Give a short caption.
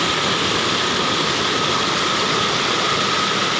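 Muddy floodwater pouring through the spillway notch of a stone masonry weir and rushing down the channel below: a loud, steady rush of falling water.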